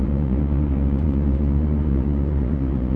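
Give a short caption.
Steady cabin noise of a Boeing 737 MAX airliner at cruise: a low, even rush of airflow and engine noise heard from a passenger seat.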